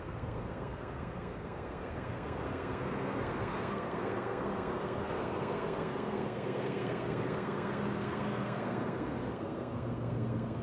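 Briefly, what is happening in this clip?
Elevated subway train running along the viaduct, mixed with city street traffic.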